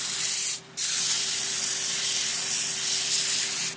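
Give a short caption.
Sandpaper pressed against a pine hollow form spinning on a wood lathe.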